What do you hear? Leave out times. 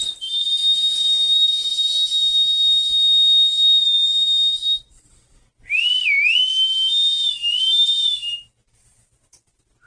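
Someone whistling high notes: a few short rising notes.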